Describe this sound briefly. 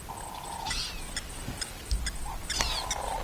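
Birds calling in the bush.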